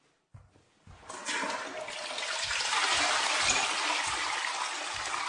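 Toilet flushing: after a couple of faint clicks, a loud rush of water starts about a second in and keeps running.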